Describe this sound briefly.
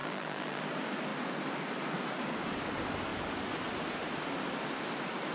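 Steady rushing of a river over rocks and rapids.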